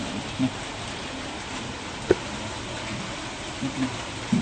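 Steady hiss of rain, with a sharp knock about two seconds in and a few short, soft low sounds.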